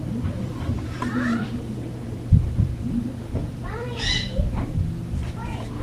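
Two drawn-out high-pitched vocal calls in the background, each rising then falling in pitch, about a second in and about three and a half seconds in, the second louder. A soft thump about two seconds in, over a steady low hum.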